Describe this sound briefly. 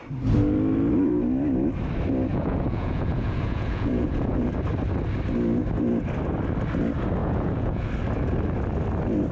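Trail dirt bike engine running as the bike rides a dirt track.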